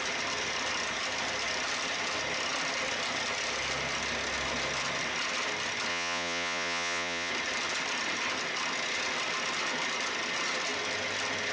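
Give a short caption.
Milling machine running with a 6 mm solid carbide end mill cutting a flat into a hardened Morse taper 1 arbour, fed slowly.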